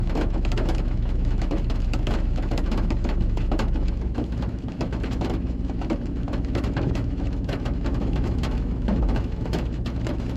Soundscapes > Indoors
RAINGlas-Samsung Galaxy Smartphone, CU On Car Roof Nicholas Judy TDC
Raining on a car roof.
car, Phone-recording, rain, roof